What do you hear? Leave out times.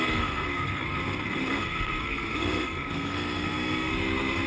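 Dirt bike engine running under load on a dirt trail, revving up and dropping again and again as the rider rolls on and off the throttle and shifts gears.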